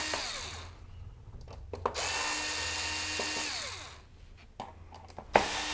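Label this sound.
electric screwdriver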